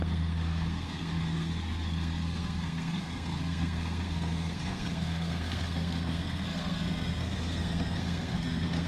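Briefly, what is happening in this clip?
Kubota rice combine harvester running steadily as it cuts and threshes standing rice.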